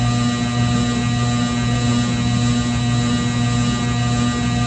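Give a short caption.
ERS American Art Series ceiling fan's motor running on an in-between speed setting with a steady electrical hum: a low buzz with a higher overtone. This complaining hum comes with running the fan on a partial speed rather than full power.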